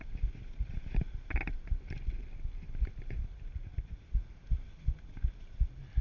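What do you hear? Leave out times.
Mountain bike riding over a bumpy dirt trail, rattling and clattering with a dense run of low knocks from the bumps and sharper clanks now and then.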